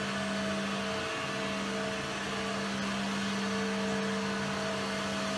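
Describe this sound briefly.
Brewery machinery running steadily, pumps and a cooling unit: a constant mechanical whir with a steady low hum and a couple of fainter higher tones.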